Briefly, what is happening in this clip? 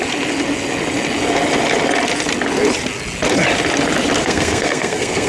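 Electric mountain bike riding fast down a dirt trail: tyres on the ground and the bike's frame and drivetrain rattling over rough terrain.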